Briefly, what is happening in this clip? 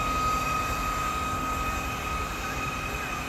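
A machine running steadily with a high whine over a low rumble, fading slowly.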